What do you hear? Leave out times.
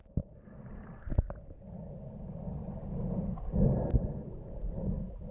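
Muffled underwater rumble and water sloshing against a submerged camera housing, with bursts of splashing as the camera breaks the surface and goes back under.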